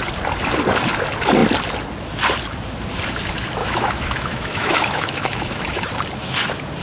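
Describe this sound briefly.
Shallow muddy paddy water sloshing and splashing in irregular bursts as a person wades and scoops with a woven bamboo basket, with rice plants swishing against the legs. Three short high chirps come through well apart.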